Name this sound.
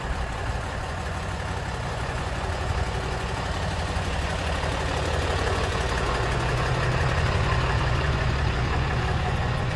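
UTV engine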